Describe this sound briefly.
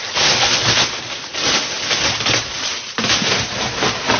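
Clear plastic bag crinkling and rustling as a boxed item in plastic packaging is handled and slid out of it.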